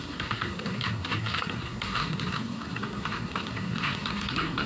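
Computer keyboard typing: a run of quick, irregular keystroke clicks.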